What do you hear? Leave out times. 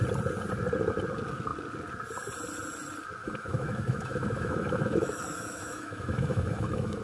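Scuba diver breathing through a regulator underwater.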